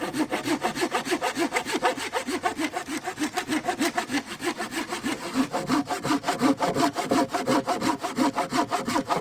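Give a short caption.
Hand saw cutting through dead wood for firewood.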